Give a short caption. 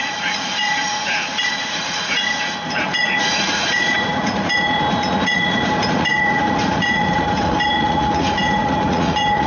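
Loaded coal train passing.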